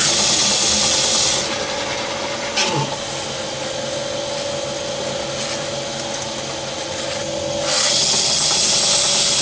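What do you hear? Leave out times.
A metal lathe running with a steel bearing housing spinning in the chuck. First a cutting tool works the bore.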